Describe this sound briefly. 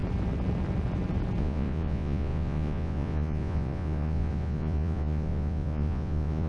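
Quadcopter drone's electric motors and propellers spinning up with a rising whine.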